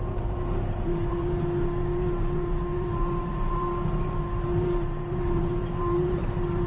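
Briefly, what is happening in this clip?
John Deere 7510 tractor's diesel engine running steadily under load while pulling a Woods rotary mower through weeds, first heard as a drone from inside the cab.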